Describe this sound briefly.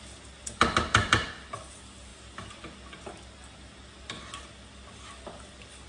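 Wooden spatula stirring rice and liquid in a pot.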